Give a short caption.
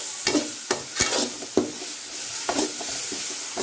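Onions and ginger-garlic paste frying in oil in a wide metal pan, sizzling steadily while a perforated metal ladle stirs and scrapes against the pan.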